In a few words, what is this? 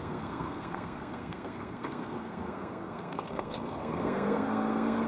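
engine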